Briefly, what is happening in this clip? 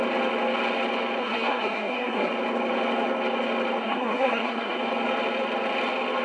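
An ESU LokSound XL sound decoder playing a Class 52 Western's twin Maybach diesel engines running steadily, through a small speaker in the model's fuel tank, so the sound has little deep bass.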